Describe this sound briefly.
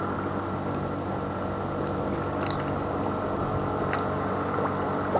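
Lakeshore ambience: small waves lapping at the rocks over a steady low hum, with a few faint ticks.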